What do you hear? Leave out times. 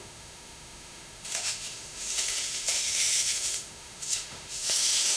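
Cooking sounds at a stainless steel pot.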